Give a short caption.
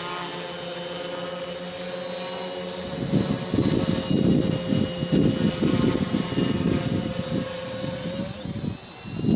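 Quadcopter's electric motors and propellers hovering with a steady high whine.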